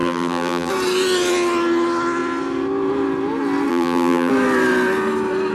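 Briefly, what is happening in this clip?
Several mini sprint cars racing on a dirt oval, their engines running hard together at high revs. The pitches overlap and rise and fall as the cars pass and go through the turns.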